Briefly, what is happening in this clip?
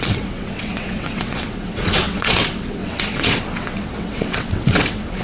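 Red slime packed with small foam beads being squeezed, kneaded and pulled apart by hand, giving faint, irregular crackles, pops and crunches as the beads shift and the slime tears.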